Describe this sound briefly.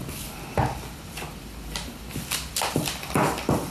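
Willow rods tapping, knocking and rustling against each other and the table as a rod is woven around a willow heart frame.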